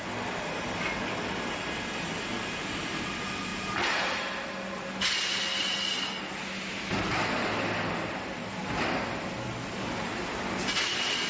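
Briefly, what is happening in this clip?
Steady hum of pipe-mill machinery around a steel-pipe marking line.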